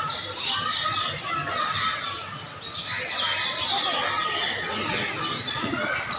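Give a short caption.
Many small birds chirping and calling together, a dense, continuous mix of short high chirps and quick sweeps.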